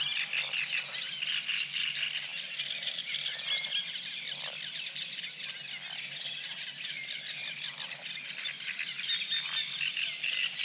Zielonka Forest, Poland - Frog alarm - Trojanka Springs
early morning, peat-bog at Trojanka Springs; frogs get alarmed by an intruder and become really noisy; recorded with PCM-D100 and Clippy EM272 Stereo Microphones
powiat poznański, województwo wielkopolskie, Polska, 22 May 2021, 05:40